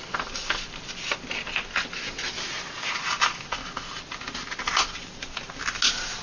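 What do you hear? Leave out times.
A sheet of graph paper being folded by hand: paper sliding, rustling and crinkling.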